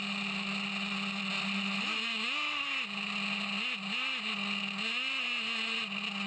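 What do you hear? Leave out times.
HPI Savage X 4.6 nitro RC monster truck's small two-stroke glow engine, heard from a camera mounted on the truck, running hard on and off the throttle while it drives through sand. Its pitch swings up and down with the throttle.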